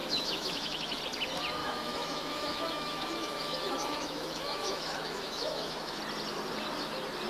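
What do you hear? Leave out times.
Birds singing.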